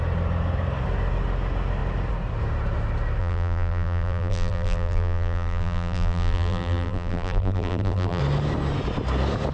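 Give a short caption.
2006 Peterbilt 379's CAT C15 diesel engine, heard from inside the cab.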